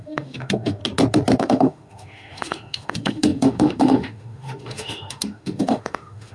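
Rapid runs of small clicks and taps in several short bursts, from hands fastening a pencil sharpener in place.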